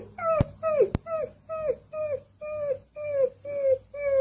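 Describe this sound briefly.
A puppy howling.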